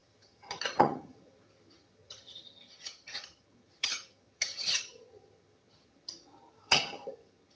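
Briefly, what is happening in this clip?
Kitchen utensils knocking and scraping against dishes in a series of short, separate sounds.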